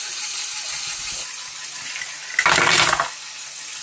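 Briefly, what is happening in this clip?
Plastic LEGO Technic parts clicking and knocking as they are handled.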